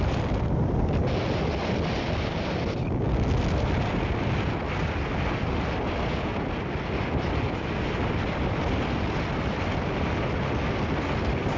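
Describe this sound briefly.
Wind rushing over the microphone of a moving motorcycle, a loud steady rush.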